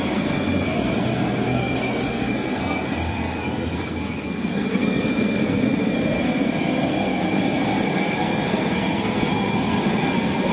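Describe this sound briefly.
Jet engine running steadily.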